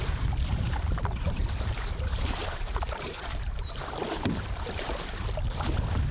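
Double-bladed kayak paddle dipping and splashing with each stroke, water lapping under the hull as the tide comes in, over a constant low rumble of wind on the microphone.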